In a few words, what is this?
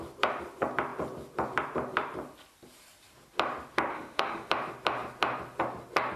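rolling pin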